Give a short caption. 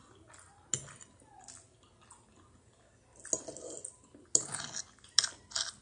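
Close-up chewing of a mouthful of spaghetti with meat sauce.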